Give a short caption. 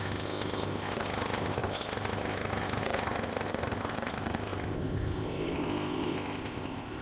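Several racing go-karts' small engines buzzing as the karts go round the circuit, the sound swelling and fading as they pass close by and pull away.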